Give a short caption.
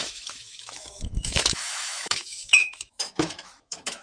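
Aluminium drink cans and glass bottles knocked and set down one after another into a vending machine's metal drink tray, a steady run of clinks and thunks.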